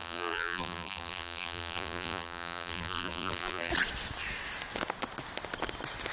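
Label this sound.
dog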